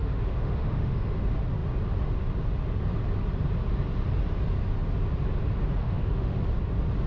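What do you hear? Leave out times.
Steady road and wind noise of a car driving at motorway speed: a constant low rumble that holds level without rising or falling.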